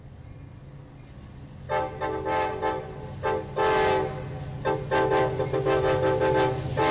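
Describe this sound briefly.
Union Pacific freight train's diesel locomotives sounding the horn.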